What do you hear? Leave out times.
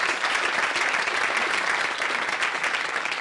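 Audience applauding.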